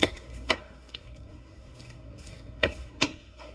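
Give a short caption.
A wooden spoon stirring frozen stir-fry vegetables in a square copper-coloured nonstick pan: irregular knocks and clicks of the spoon against the pan, with little or no sizzle.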